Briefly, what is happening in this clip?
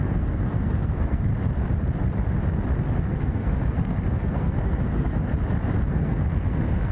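MD600N helicopter in steady cruise flight: constant turbine and rotor noise mixed with wind rushing over the microphone.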